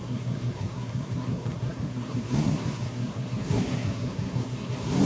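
Pickup truck engine running and revving in surges as the truck ploughs through shallow water, with louder surges about two and a half and three and a half seconds in and the loudest near the end.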